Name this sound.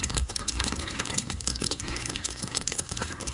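snow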